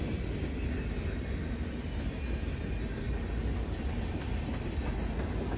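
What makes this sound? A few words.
freight train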